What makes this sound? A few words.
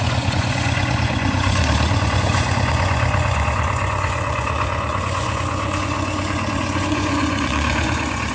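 tractor engine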